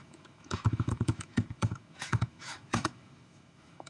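Typing on a computer keyboard: a quick run of about a dozen keystrokes from about one to three seconds in, one key near the end of the run struck loudest.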